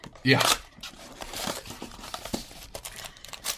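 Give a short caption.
Cardboard of a Bowman's Best baseball card hobby box being torn and pulled apart by hand, in stretches of tearing and rustling with short pauses between them, and a couple of sharp snaps. Wrapped card packs crinkle as they are handled.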